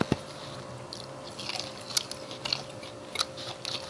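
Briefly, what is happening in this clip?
People biting and chewing fried chicken.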